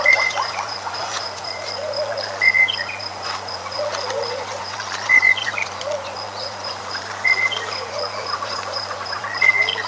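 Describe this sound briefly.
A chorus of frogs calling at a waterhole.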